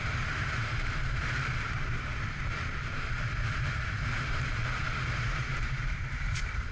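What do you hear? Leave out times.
Wind rumbling over a GoPro Hero 3 action camera's microphone while skiing downhill, with the steady hiss of skis sliding over snow.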